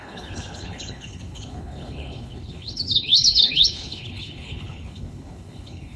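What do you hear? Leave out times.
Wild birds singing and calling from the waterside trees.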